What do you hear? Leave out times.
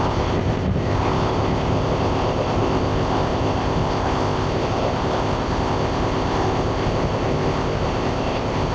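Wind rushing over the microphone of a moving motorcycle, with the engine running underneath as a steady drone.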